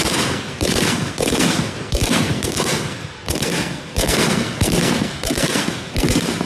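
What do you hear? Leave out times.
Rifles fired by several police officers in a shooting drill.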